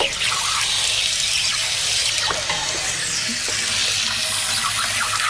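Hose water spraying from a tank-rinser wand inside a 10-gallon Suburban RV water heater, gushing and splashing out of the anode-rod opening onto the ground: a steady rush of water. It is flushing loose sediment out of the tank.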